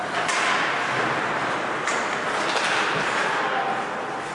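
Ice hockey game sounds: a steady wash of skates scraping the ice and crowd noise in the rink, with sharp clacks of sticks and puck about half a second in and twice more around two to three seconds in.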